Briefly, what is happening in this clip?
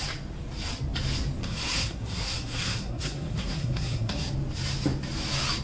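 Wide flat brush sweeping varnish across a stretched canvas in repeated soft rubbing strokes.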